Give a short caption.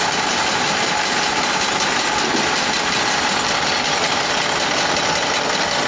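A running Wilesco D141 toy steam engine and the old tin Wilesco workshop models it drives by pulleys and belts: a steady, fast mechanical clatter that sounds like a real workshop.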